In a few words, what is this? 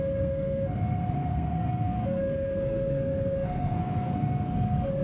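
level crossing alarm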